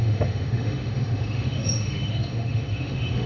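Steady low rumble of an idling vehicle engine, with a light click about three-quarters of half a second in.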